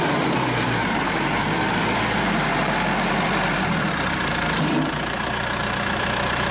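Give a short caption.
2006 New Holland TC55DA compact tractor's diesel engine running as the tractor drives on gravel.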